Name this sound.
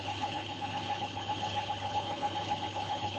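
electric drill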